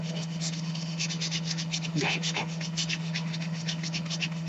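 Dark green oil pastel stick scratching across paper in quick short strokes, several a second, as it colours in a shape; faint.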